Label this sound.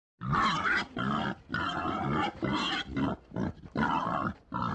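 pig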